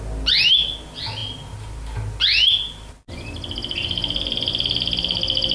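Domestic canary singing: two loud rising whistled 'cuit' calls, then, after a brief break about three seconds in, a long, steady, rapid trill (the canary's roll).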